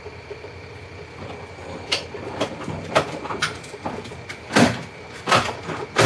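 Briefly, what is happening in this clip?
A string of sharp knocks and clacks from hard objects being handled.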